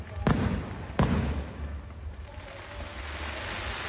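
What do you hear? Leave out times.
Aerial firework shells exploding.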